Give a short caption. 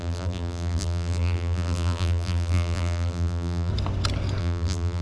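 Small clicks and rubbing of hands working a rubber fuel hose onto the outlet of an in-tank fuel pump assembly, scattered irregularly over a steady low hum.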